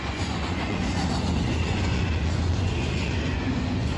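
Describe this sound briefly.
Freight train's intermodal cars rolling past close by.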